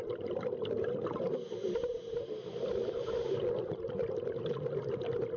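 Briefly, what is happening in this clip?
Underwater recording of scuba breathing through a regulator.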